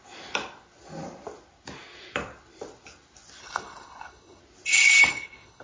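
Metal spoon scraping and tapping in a glass mixing bowl while stirring crumbly flour and oil, with a few light clicks. About four and a half seconds in there is one loud ringing clink of the spoon against the glass that dies away within half a second.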